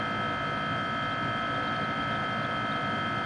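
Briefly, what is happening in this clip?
Refrigerator running: a steady hum with a constant high-pitched tone over it, unchanging throughout.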